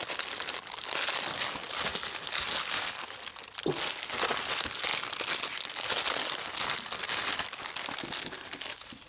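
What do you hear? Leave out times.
Plastic instant-noodle packets crinkling and rustling as several people tear them open and shake out the dried noodle blocks.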